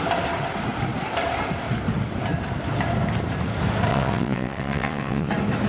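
Wind buffeting the microphone, a steady low rumble over a wash of noise, with a few faint short calls in the background.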